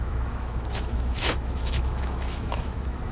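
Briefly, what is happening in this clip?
Steady low engine and road rumble inside the cab of a manual Kia light truck, just shifted into fourth gear and driving along.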